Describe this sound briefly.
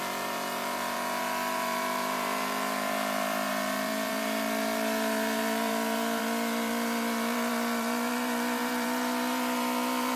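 Ford Pinto 2.1-litre four-cylinder race engine on twin Weber carburettors, exhausting through an Ashley three-piece manifold, running at full throttle under dyno load in a power run, its pitch climbing slowly as the revs rise.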